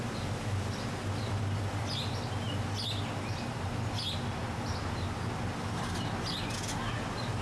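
Bird chirps, short and spaced out every second or two, over a steady low background hum.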